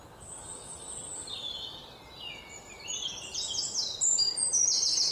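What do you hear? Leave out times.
Birds singing in bouts of rapid, high trills. Faint steady background noise fills the pauses between the bouts.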